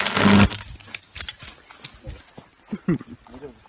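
A 22 kV overhead power line crackling with an electrical discharge: a sharp, loud buzzing crackle lasting about half a second shortly after the start, then faint scattered crackles. A person's voice follows near the end.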